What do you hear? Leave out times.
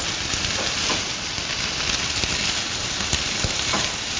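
Cauliflower, carrots, peas and bell pepper sizzling steadily in a hot nonstick frying pan while being stirred and turned with a spatula, with a few short scrapes as the spatula moves through the pan.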